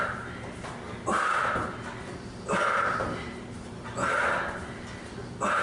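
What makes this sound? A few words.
breathing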